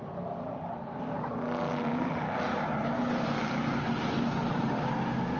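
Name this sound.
race cars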